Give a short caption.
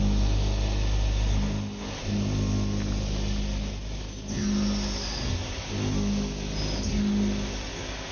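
CNC machining center's end mill taking deep full-slot cuts through a metal block under heavy load: a loud, steady, low-pitched machine hum whose tone shifts several times.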